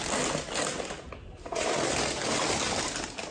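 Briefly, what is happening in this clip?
Plastic food packets crinkling and rustling as they are handled and arranged on a cupboard shelf, with light knocks of cardboard boxes being set down.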